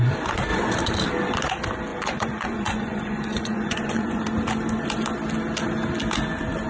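Batteries being pressed into the plastic battery compartments of a toy dinosaur and the plastic covers fitted back on: a run of irregular sharp clicks and knocks, thickest in the first half, after a brief low rumble of handling at the start.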